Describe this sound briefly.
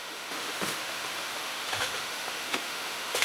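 Metal camp-cooking gear, including a charcoal chimney starter, clinking and clattering in several short bursts as it is handled and set down, over a steady outdoor hiss.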